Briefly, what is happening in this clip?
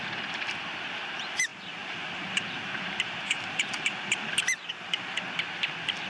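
Osprey calls during a feeding at the nest.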